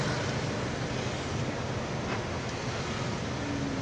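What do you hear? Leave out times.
Bus engine running steadily with road noise, heard from inside the bus cabin, and a couple of faint rattles.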